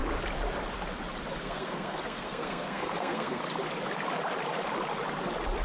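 Shallow river water flowing over rocks and riffles: a steady wash of moving water.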